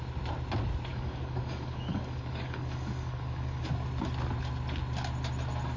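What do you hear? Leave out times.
Autocar McNeilus rear-loader garbage truck's engine running at a steady speed, with repeated thuds and clatters as bags and bulk items are thrown into the rear hopper.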